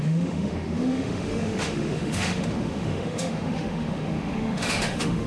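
Cabin noise of a ZiU-682G trolleybus in motion: a steady low hum and rumble from the running gear and drive. A few short, sharp rattles and knocks from the body and fittings are heard over it.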